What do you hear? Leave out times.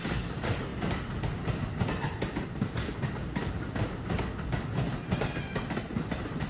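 New Jersey Transit MultiLevel bilevel commuter coaches passing close by: a steady rumble with wheels clicking over rail joints and a few short wheel squeals.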